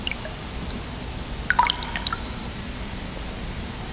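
Low, steady hiss and hum, with a short run of faint clicks and pings about two seconds in.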